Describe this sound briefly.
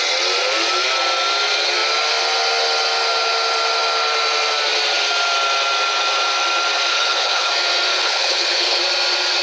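Hilti cut-off saw running at speed, its blade grinding steadily through a concrete block with water fed onto the cut.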